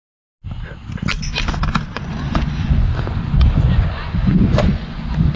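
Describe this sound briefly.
After a brief silence, wind rumbling on the camera microphone, with a few sharp clicks and knocks scattered through it.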